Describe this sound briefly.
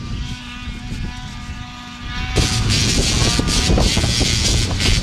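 Prototype Redline snowmobile engine running hard, its pitch dipping and climbing again several times as the throttle changes.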